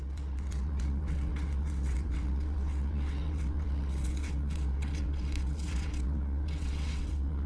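Light scraping and small clicks of a bicycle headset top cover being worked up and off the steerer tube, over a steady low hum.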